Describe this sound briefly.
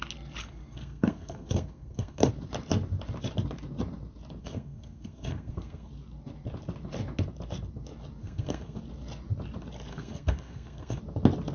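Glossy slime squeezed and kneaded by hand, giving a run of irregular wet squelches and sharp clicking pops.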